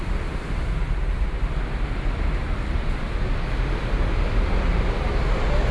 Zhongshan N. Rd., Zhongshan District - Walking on the road
Walking on the road, Traffic Sound, Aircraft traveling through, Binaural recordings, Zoom H4n + Soundman OKM II